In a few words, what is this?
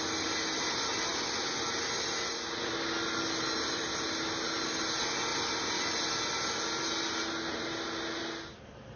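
table saw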